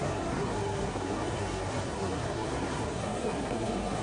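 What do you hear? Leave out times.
Steady engine and road noise heard from inside a vehicle's cab as it drives along a snow-covered road.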